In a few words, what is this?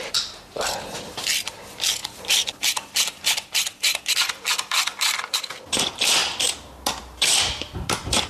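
ratchet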